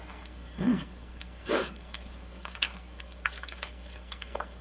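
Close-up mukbang eating sounds: a short hum about a second in, a quick hiss of breath just after, then a run of small wet clicks of chewing and mouth smacks.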